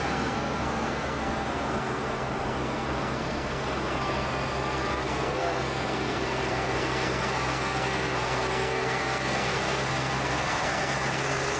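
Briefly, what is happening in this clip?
Modern farm tractors' diesel engines running steadily as a convoy drives past.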